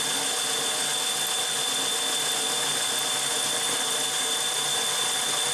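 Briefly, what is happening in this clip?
Milling machine spindle running with a steady high whine while an end mill side-cuts a steel part.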